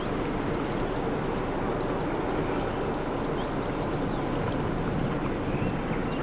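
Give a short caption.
Steady low rumble of a large cruise ship's engines as it passes close by on the river, with faint short bird calls now and then.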